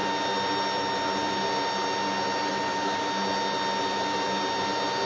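Steady turbine whine and rushing noise of the MC-130J Commando II's turboprop engines, heard from inside the cargo hold with the rear ramp open; a high whining tone sits over the rush.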